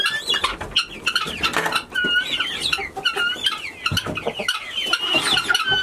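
Several chickens clucking and calling, many short calls overlapping one another without a break.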